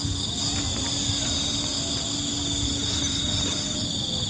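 Steady chorus of insects, several high-pitched trills sounding at once without a break.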